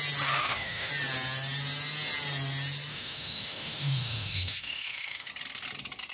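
A handheld power tool cutting, with a loud high hiss over a steady motor tone; about four seconds in it is let off and winds down, falling in pitch, and a quick run of faint clicks follows.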